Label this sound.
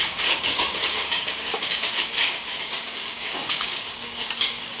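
plastic bag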